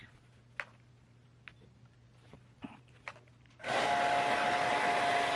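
Hand-held hair dryer blowing, switched on about three and a half seconds in and running steadily with a faint whine until just before the end. Before it comes on there are only a low hum and a few soft handling clicks.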